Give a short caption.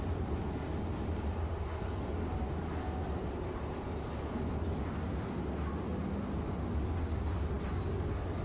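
Thunder Mountain mine-train roller coaster running along its track, heard from on board: a loud, steady rumble and clatter of the train's wheels.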